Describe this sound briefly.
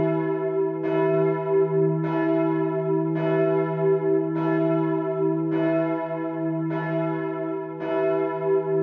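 Large bronze church bell of Bremen Cathedral being swung and rung.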